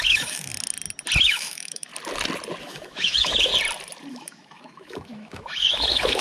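A fishing reel being cranked in several short rasping spurts while a hooked bass is being fought on a bent rod.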